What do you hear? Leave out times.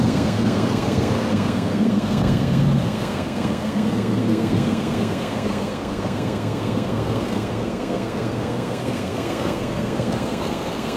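Outboard engines of center-console boats running through rough inlet waves, over the rush of water and spray and wind buffeting the microphone.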